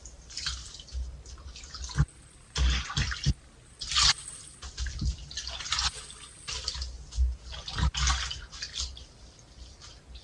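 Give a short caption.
Wet foam sponges squeezed and kneaded in soapy water in a sink, giving irregular squishing and dripping and splashing of water, in short bursts.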